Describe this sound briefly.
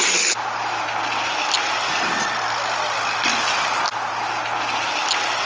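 Bicycles riding dirt jumps.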